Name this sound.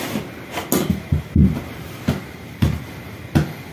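dough patting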